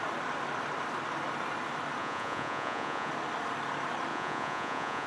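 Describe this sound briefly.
Steady running of fire engines, an even mechanical hum and hiss that holds the same level throughout.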